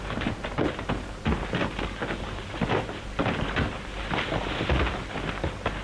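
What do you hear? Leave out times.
Scattered gunfire: many sharp shots and cracks throughout.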